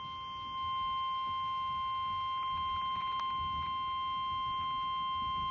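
NOAA Weather Radio 1050 Hz warning alert tone, one steady unbroken beep from a Realistic Weatheradio Timekube's small speaker, growing louder about a second in. It signals that a tornado warning is about to be read.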